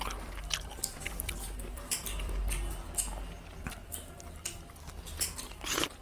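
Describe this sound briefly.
A person chewing mouthfuls of rice and curry close to the microphone, with many small mouth clicks.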